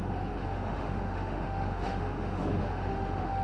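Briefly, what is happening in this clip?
Fire pumper truck under way.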